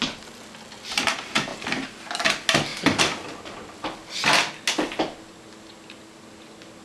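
A run of knocks, clatters and short scrapes as a person moves about a kitchen and pulls out a wooden chair to sit at the table. The noise is heaviest from about one to five seconds in. A few faint ticks follow.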